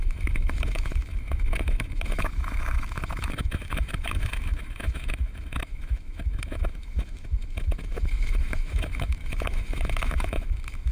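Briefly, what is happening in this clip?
Mountain bike ridden fast down a rough dirt singletrack: tyres rolling over dirt and stones, the bike rattling and knocking over bumps, and a steady low wind rumble on the camera microphone.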